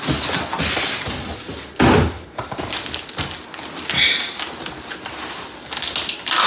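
A large cardboard box being handled and pulled open, with scraping and rustling, a heavy thump about two seconds in and another thump near the end.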